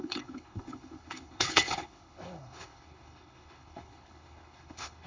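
Metal and hard-ware clinks and knocks as raku firing gear (metal cans, lids, tongs and fired ceramic pieces) is handled: a few light clinks, then a short loud clatter about one and a half seconds in, and a few lighter knocks after.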